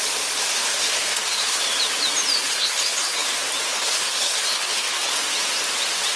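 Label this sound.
rain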